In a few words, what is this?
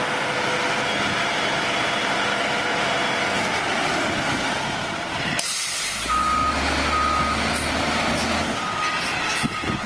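garbage truck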